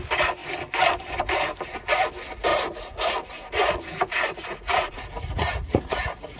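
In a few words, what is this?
hand plane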